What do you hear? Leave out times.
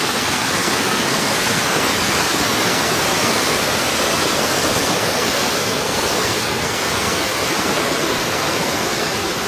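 River water rushing in white-water rapids through a narrow rock gorge at a waterfall: a steady, loud, unbroken rush. The river is running high, swollen after a typhoon.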